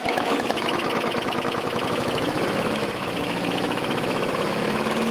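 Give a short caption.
Small single-cylinder lawn mower engine, ruined by sand drawn in through its air intake, running with heavy blow-by pouring out of its crankcase vent.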